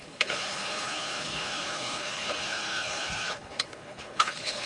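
A 1997 Mitsubishi Lancer's power window motor, out of the door on its window regulator, runs with a steady whine as it drives the regulator carriage along the rail, and stops after about three seconds. Two sharp clicks follow. The motor turns again once its rusted, dirty commutator has been cleaned.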